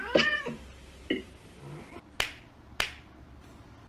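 A cat yowling during a pawing match with another cat: one short call that rises and falls at the start, and a brief call about a second later. Then come two sharp clicks, about half a second apart.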